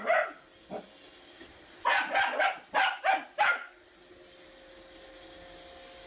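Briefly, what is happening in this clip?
Small dog barking at a running Roomba robot vacuum, in three bouts of quick, repeated barks. The robot vacuum's steady hum runs underneath between the bouts.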